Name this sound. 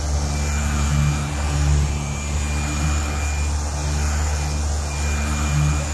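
polisher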